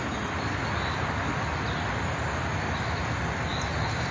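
Steady wash of road traffic noise with a low rumble, and a few short high bird chirps, mostly near the end.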